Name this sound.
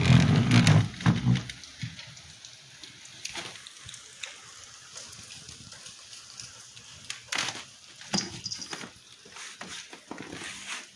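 cat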